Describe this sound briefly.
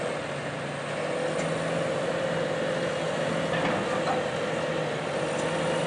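McCormick X8.760 tractor's engine running steadily while the Penta silage trailer's hydraulic dump body tips up to unload corn silage.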